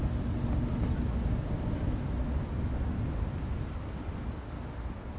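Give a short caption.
Road traffic ambience.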